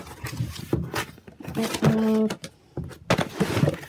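Cardboard box being opened by hand: the lid and flaps rustling, scraping and knocking in quick irregular bursts, with a short squeak about two seconds in.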